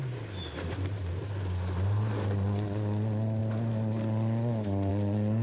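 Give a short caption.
Rally car engines at full throttle, each climbing in pitch through the gears, with a sudden drop at every gear change. There are several separate passes.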